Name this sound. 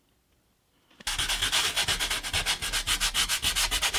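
scratching on card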